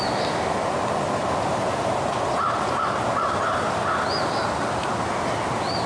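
Outdoor field ambience: a steady hiss of background noise, with a few short high bird chirps and a run of about five quick calls about two and a half seconds in.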